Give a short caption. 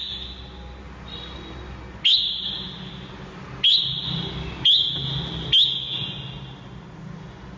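Red-whiskered bulbul singing.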